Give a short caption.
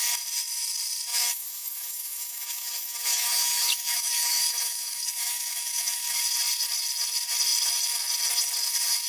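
Bench belt sander running as thin wrought iron bars are held against the belt to clean them up: a steady grinding with the motor's hum underneath, easing off briefly a few times as the bars are lifted and moved.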